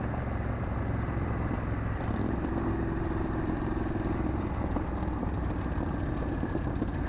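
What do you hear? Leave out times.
Honda Rebel 1100 DCT motorcycle's parallel-twin engine running steadily while the bike is ridden along the road.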